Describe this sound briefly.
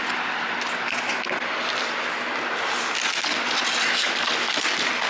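Paper and card packaging of a vinyl LP being handled, rustling and crinkling.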